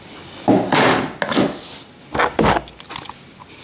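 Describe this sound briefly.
Cardboard box being slid open and handled: a handful of short scraping and rustling bursts of cardboard.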